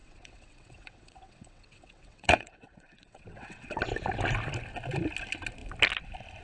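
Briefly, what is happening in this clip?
Underwater sound picked up by a diver's camera.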